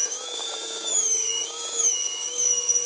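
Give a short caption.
Router in a router table running and cutting plywood, its motor pitch dipping again and again as the bit takes load.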